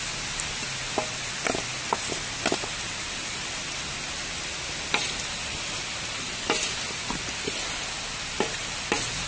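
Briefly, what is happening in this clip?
Diced vegetables and calf's heart sizzling steadily in a large shallow metal pan, with about eight sharp clicks and knocks scattered through.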